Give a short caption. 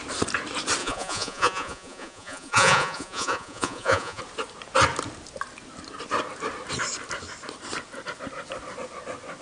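Labrador retrievers panting during rough play.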